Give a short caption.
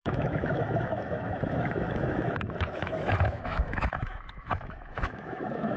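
Scuba diving heard underwater: a diver's regulator breathing and exhaust bubbles gurgling over a steady muffled rumble.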